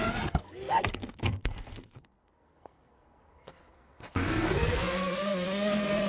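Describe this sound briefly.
5-inch FPV miniquad's brushless motors and propellers whining, the pitch swinging up and down with the throttle.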